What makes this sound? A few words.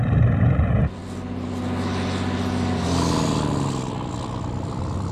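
vehicle engine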